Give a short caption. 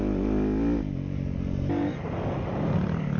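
A 250cc four-stroke single-cylinder motocross bike engine revving hard under load.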